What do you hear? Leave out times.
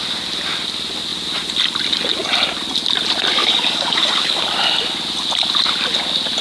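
Water splashing and sloshing around a sea kayak as it is paddled, with scattered drips and small knocks.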